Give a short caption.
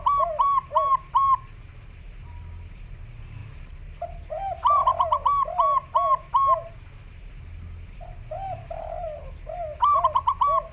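Zebra doves (perkutut) cooing back and forth in staccato phrases. A run of four or five lower coos alternates with a run of about five higher, quicker coos.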